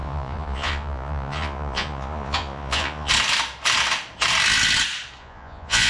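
Cordless impact wrench run in short trigger pulls to snug up bolts, with the two longest hammering bursts near the end.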